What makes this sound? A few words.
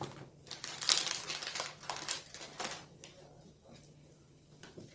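plastic wrapper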